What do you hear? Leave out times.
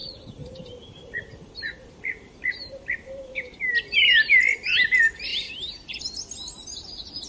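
Several songbirds singing together, short chirping phrases and fast trills overlapping.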